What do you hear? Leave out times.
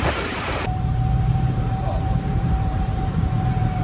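A train running past with a dense rush of noise and many knocks from the wheels on the rails.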